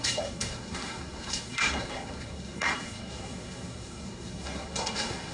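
Wooden spoon stirring shredded chicken in a cast iron skillet, with a few light knocks of the spoon against the pan, the two loudest about two and three seconds in.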